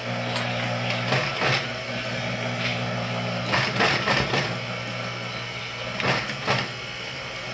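Industrial sewing machine running: its motor hums steadily while a handful of short clattering bursts come as it stitches the panel.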